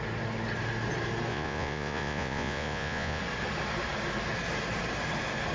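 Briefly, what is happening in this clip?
Double-deck heritage electric tram approaching and passing on street track, its traction motors humming and wheels running on the rails, growing steadily louder.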